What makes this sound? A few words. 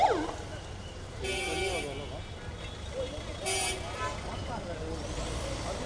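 ambulance siren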